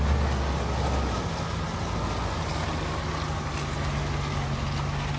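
Off-road vehicle's engine running as it drives on a mountain track. Its steady low note steps up to a higher pitch about one and a half seconds in.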